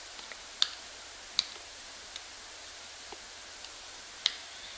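A handful of faint, scattered clicks of a computer mouse.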